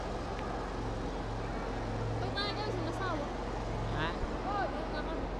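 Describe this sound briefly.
Crowd chatter in a large hall: many voices talking at once, none standing out, with a low hum that comes and goes underneath.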